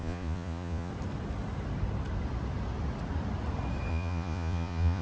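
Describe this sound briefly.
Steady city road-traffic noise, a low rumble under an even hiss.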